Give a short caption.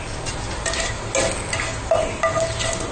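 Bay leaf frying in hot mustard oil in a non-stick kadai, a faint steady sizzle.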